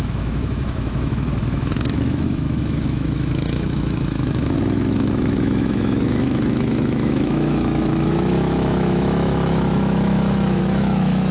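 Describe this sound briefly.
Can-Am Outlander XMR 1000 ATV's V-twin engine, fitted with a Big Gun exhaust, running under load through mud.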